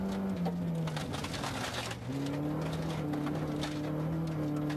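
Volvo 940 rally car on a gravel stage, heard from inside the cabin: the engine note falls twice in the first two seconds, while gravel crackles and rattles against the underbody for about a second, then the engine pulls steadily again at a higher note.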